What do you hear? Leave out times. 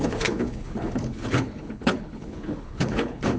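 A part being wiggled and forced out from the underside of a car: irregular knocks, rattles and scrapes as it catches on the surrounding plastic.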